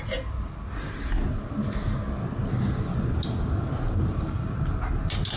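Metal kitchen tongs clicking a few times at scattered moments as cooked squid pieces are lifted from a frying pan and laid on wraps.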